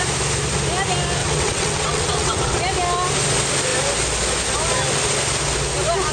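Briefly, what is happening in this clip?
Boat's engine running steadily under way, with the rush of its wake and wind on the microphone.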